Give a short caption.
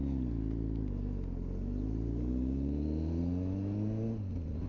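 Kawasaki ZX-10R's inline-four engine under acceleration.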